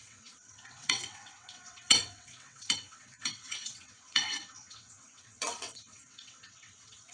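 Kitchen knife clinking and scraping against a plate while boiled chicken meat is stripped off the bone. There are about six sharp, ringing clinks, the loudest about one and a half seconds in.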